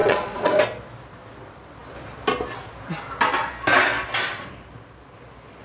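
Metal cookware clattering: a steel lid is lifted off a kadai with a clank at the start, then several more short metal clanks and rattles a few seconds later.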